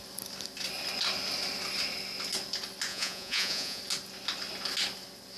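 Seasoning shaker being shaken over a pork loin on aluminium foil: irregular sharp clicks and taps of the shaker, about a dozen, loudest in the middle.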